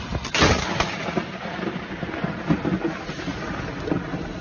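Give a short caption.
Thunder from a nearby lightning strike.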